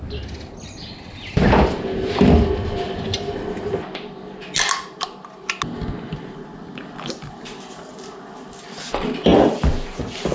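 Indoor handling sounds: a string of clicks, knocks and thumps as hands open a drink can and pick things up. The loudest thumps come about one to two seconds in and about nine seconds in.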